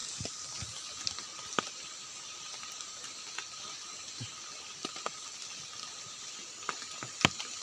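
Scattered faint snaps and clicks of wild mushroom stems being picked by hand from a cluster, the sharpest one near the end, over a steady high background hiss.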